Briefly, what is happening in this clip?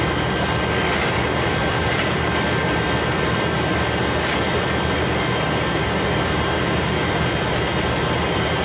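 A steady, loud mechanical drone with a thin high whine running through it, unchanging throughout, with a few brief clicks and rustles of plastic bin bags being handled.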